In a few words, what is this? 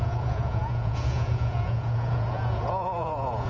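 combine engine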